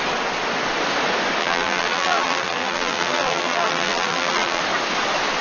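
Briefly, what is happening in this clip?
Sea surf on a beach: a steady rush of waves, with faint, distant people's voices over it.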